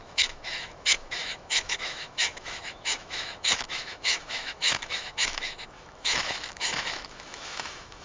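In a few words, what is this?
ferro rod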